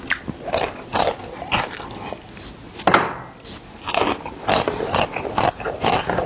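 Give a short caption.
Close-miked eating.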